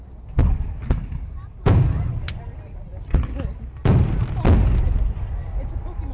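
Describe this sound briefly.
Aerial fireworks shells bursting overhead.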